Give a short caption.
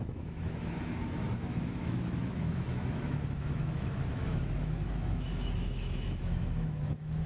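A tuk-tuk's small engine running steadily as it drives through city traffic, mixed with the noise of passing cars and a bus.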